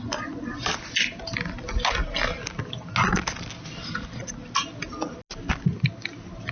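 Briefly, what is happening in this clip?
A person biting into and chewing a raw apple close to the microphone: irregular crisp crunches.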